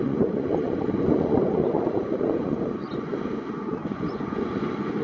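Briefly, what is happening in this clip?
Tractor engine running steadily, a dense rumble with no breaks.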